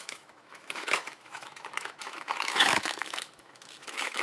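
Crinkling and crackling as a cardboard blind box is opened and the foil bag inside is pulled out and handled, in irregular bursts, loudest a little after two and a half seconds in.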